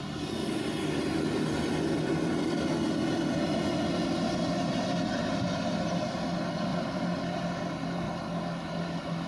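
Holmer Terra Variant 600 ECO self-propelled slurry tanker's diesel engine running steadily as the machine drives past, its slurry incorporator working the soil. The drone grows louder about half a second in and eases off a little in the second half.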